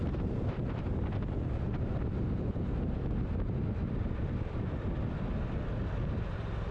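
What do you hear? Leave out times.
Go-kart engine running at speed, heard under heavy wind buffeting on the camera microphone.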